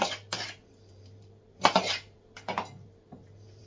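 A utensil scraping and knocking against a plastic bowl as it is emptied of oil that has set in the fridge onto diced potatoes. There are about six short separate strokes, the loudest about two seconds in, with quiet gaps between them.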